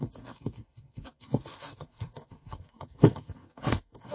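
Paintbrush scrubbing paint onto a picture frame: a string of quick, irregular scratchy strokes, with a couple of louder knocks near the end.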